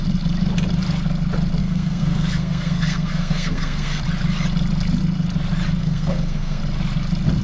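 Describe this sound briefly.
Small fishing boat's engine running steadily underway, a constant low hum, with water splashing against the hull.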